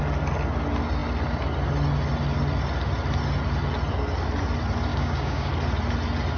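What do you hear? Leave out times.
A 1/16 scale radio-controlled M-113A2 model tank driving over stone paving: a steady low running hum with a fast, fine clatter from its tracks.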